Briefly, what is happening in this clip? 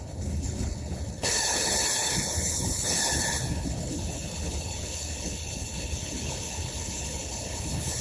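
Loaded coal cars rolling past: their steel wheels squeal and screech against the rail over a low rumble.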